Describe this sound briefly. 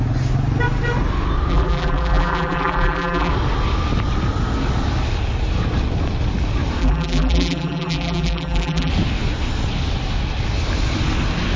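Riding a motorcycle through traffic: a steady rush of engine, tyre and wind noise.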